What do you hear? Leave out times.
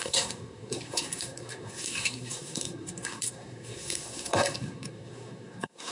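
A hand and a spoon mixing dry flaked corn meal for cuscuz in a plastic bowl: runs of quick scratchy, rustling strokes.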